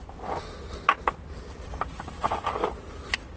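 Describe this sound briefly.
A punctured, foam-covered shaving foam can being handled on a tiled floor.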